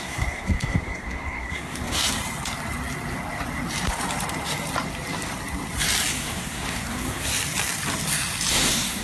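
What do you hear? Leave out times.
Meat sizzling on spit skewers over hot charcoal, with fat dripping onto the coals and irregular crackles and pops. A faint steady high tone runs underneath.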